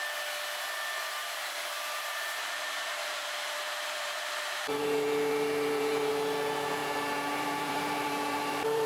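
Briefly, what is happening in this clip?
Woodworking machinery running: the Leehyun Multiwood routing machine's spindle gives a steady, high, hissy whine.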